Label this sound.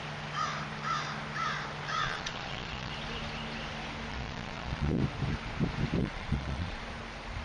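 bird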